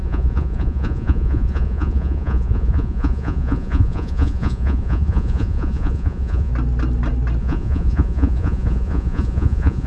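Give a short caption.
Skid steer loader's diesel engine running steadily, heard from inside the cab, with a constant fast clatter over a deep drone.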